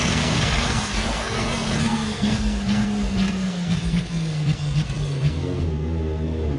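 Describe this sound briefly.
A car drifting.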